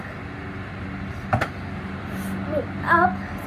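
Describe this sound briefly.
A child's voice in short vocal sounds.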